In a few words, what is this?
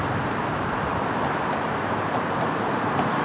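bicycles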